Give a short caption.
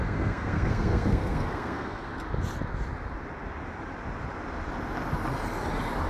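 Car engine running while driving, under steady road noise, its note shifting up and down.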